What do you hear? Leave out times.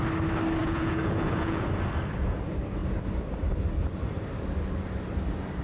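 Jet airliner engines at an airport.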